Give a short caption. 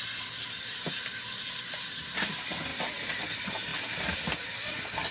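Clockwork spring motor of a small plastic Z Windups Neutron wind-up robot running down, a steady whir from its gears as the toy walks, with faint scattered clicks.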